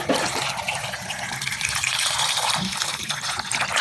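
Water pouring into a metal pot of cut potato sticks, filling it to parboil them for fries, with a couple of light knocks just at the start.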